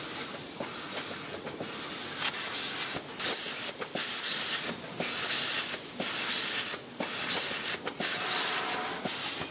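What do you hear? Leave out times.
Factory machinery in an aluminium condenser-tube assembly line: steady mechanical noise.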